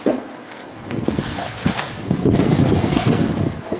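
Clear plastic packaging wrap crinkling and rustling as it is pulled off a telescope tube. There is a single sharp crackle about a quarter second in, then dense, continuous crinkling from about a second in that grows louder.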